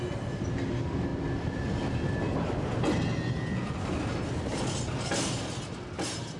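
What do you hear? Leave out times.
Freight wagon wheels rolling slowly over a gap in the rails at a train-ferry ramp.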